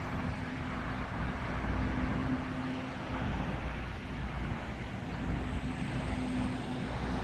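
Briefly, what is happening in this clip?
Road traffic: a steady low rumble of vehicle engines and tyres, swelling now and then as cars and vans pass.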